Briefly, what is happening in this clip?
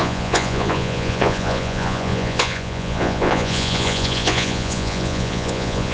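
Kopchang (beef small intestine) sizzling and frying on a tabletop grill, a steady crackling hiss broken by frequent sharp clicks.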